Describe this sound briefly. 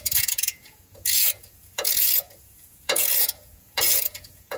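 Hand ratchet clicking in a steady run of short back-and-forth strokes as it loosens the 8 mm bolt holding a transmission speed sensor bracket.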